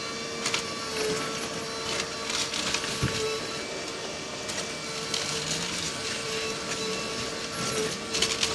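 Kobelco SK220LC hydraulic excavator working on demolition, with a steady whine under a run of crunching and crackling as debris breaks.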